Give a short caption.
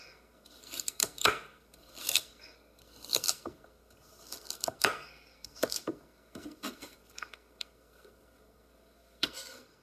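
Kitchen knife chopping carrots on a wooden cutting board.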